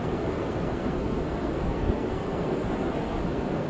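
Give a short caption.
Steady rush of fast-flowing river water, an even noise without pitch.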